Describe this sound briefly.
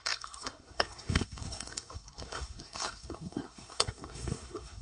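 Close-up crunching and chewing of fried chicken strips, in irregular crisp bites.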